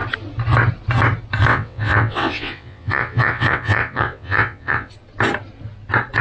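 Knife chopping on a cutting board: sharp, regular strokes about two to three a second, with a short pause a little before the middle.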